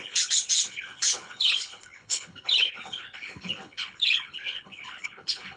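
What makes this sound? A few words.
budgie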